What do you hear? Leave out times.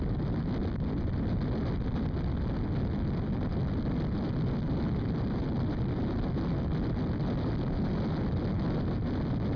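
Motorcycle riding at steady road speed: loud, constant wind rush on the microphone mixed with engine and road noise, with no change through the stretch.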